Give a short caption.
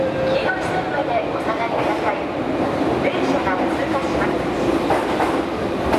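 A Keihan 8000 series electric train running into a station on curved track, with a steady high whine over the running noise.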